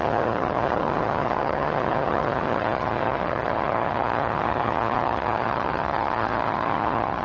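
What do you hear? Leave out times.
Steady noise of dense motorway traffic, cars and lorries rolling past at speed, mostly tyre roar on the road surface.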